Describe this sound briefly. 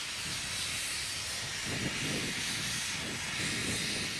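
Steam locomotive hissing steam steadily.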